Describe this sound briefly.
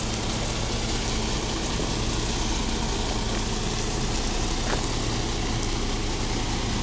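Diesel engine of a MAN heavy truck running steadily at low revs, with an even, unbroken low drone as the truck moves slowly.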